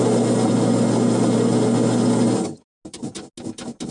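Grizzly G4000 9x20 metal lathe running steadily with its chuck spinning, cutting off abruptly about two-thirds of the way through. Then a few short scraping clicks as a threading die is worked by hand on the part.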